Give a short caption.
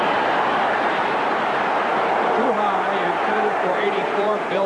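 Stadium crowd noise during a football play: a steady din of many voices.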